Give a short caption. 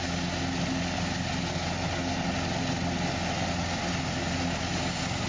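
Airbus H225 Super Puma helicopter starting up, its twin Safran Makila turboshaft engines running and main rotor turning. It makes a loud, steady drone with a high turbine whine that slowly rises in pitch.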